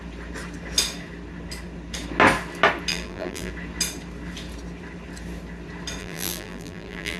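Enamel coffee mug set down on the tabletop: two sharp knocks about half a second apart, some two seconds in, among a few fainter clinks of dishes.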